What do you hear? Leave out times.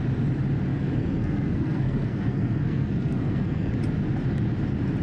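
Steady low rumble of engine and airflow noise inside a Boeing 787-8's cabin as it climbs out after takeoff, heard from a window seat over the wing.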